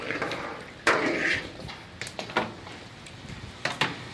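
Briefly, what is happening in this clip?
A large metal ladle scooping thin red sauce from a big cooking pot and pouring it back in, splashing.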